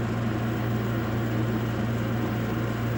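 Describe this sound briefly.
Steady low hum under a constant hiss, unchanging throughout: room background noise with no distinct events.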